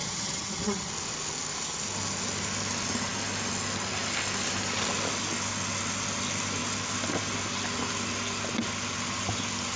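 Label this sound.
hose nozzle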